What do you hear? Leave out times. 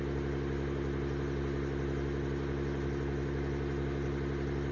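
Nissan GT-R R35's twin-turbo V6 through a 102 mm straight-pipe exhaust, running with a steady, even drone at one constant engine speed.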